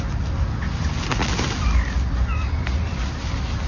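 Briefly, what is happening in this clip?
Clear plastic cling film crinkling and rustling as it is pulled and unwound from around a bonsai's exposed roots and rock. Faint bird chirps sound in the background.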